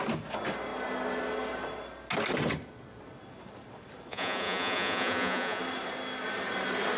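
A door shuts with a loud thump about two and a half seconds in. About two seconds later an upright vacuum cleaner switches on suddenly and runs steadily.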